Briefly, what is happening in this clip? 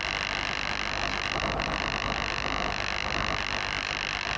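Lorry cab interior on the move: steady engine and road noise.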